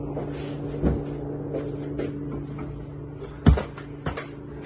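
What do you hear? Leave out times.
Room tone with a steady low electrical hum, broken by a few soft knocks and taps.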